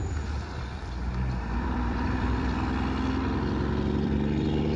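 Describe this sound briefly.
Semi-truck engine brakes (Jake brakes) firing: a loud, rapid exhaust bark from the diesel as each truck slows, its pitch shifting in steps. Several trucks are heard one after another.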